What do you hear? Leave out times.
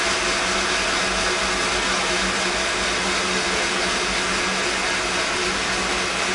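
Steady machine drone in a motorcycle dyno cell: a loud, even whir with a constant low hum underneath, holding without change.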